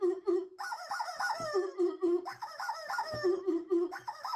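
Rubber squeeze chicken squawking again and again, in quick runs of two or three honks about every second and a half.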